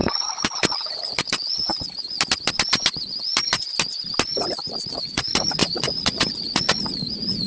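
Pneumatic nail gun firing into the edge of a cabinet board: dozens of sharp shots in quick, irregular runs.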